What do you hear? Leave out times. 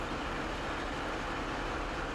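Romanian Electroputere LDE 2100 diesel-electric locomotive with its Sulzer diesel engine running steadily as it moves slowly through the station.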